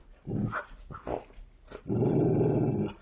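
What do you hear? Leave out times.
Dogs growling back and forth in long, drawn-out rumbling bouts, the growly 'talking' of dogs at play.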